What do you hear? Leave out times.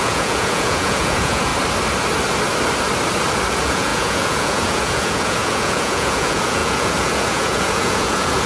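A creek swollen with snowmelt pouring over a low rocky cascade, with white water rushing steadily and evenly.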